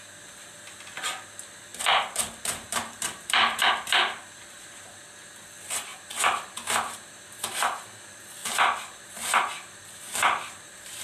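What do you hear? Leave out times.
Kitchen knife chopping onion on a plastic cutting board: sharp knocks of the blade striking the board in short irregular runs, with pauses between, as the onion is finely diced.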